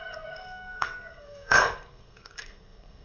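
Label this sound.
egg cracking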